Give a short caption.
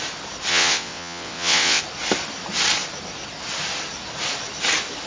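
Large wok of water at a rolling boil over a wood fire, wild greens blanching in it: a steady bubbling hiss.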